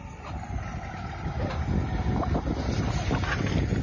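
Diesel engine and tyres of a Kenworth W900 tank truck, a low rumble that grows louder over the first couple of seconds as the truck approaches and then passes close by.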